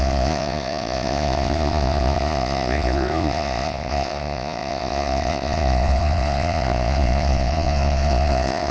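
Engine of a small yellow tracked machine running steadily with a deep rumble. A little past halfway its pitch sags, as under load, then picks back up.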